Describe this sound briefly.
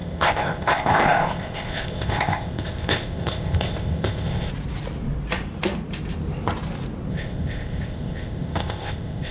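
Paintbrush working on watercolour paper: soft rubbing and scrubbing strokes, with scattered light clicks and taps as brushes are handled.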